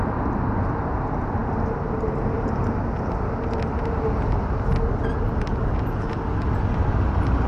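LiAZ 6213.22 articulated city bus drawing up alongside, its engine running with a faint steady tone over the street noise; the sound cuts off abruptly near the end.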